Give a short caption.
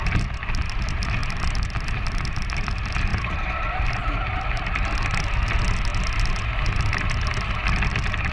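Electric 4x4 RC truck driving, heard from a camera on its body: the motor and gears run with a heavy rumble of tyres and body vibration over pavement and snow.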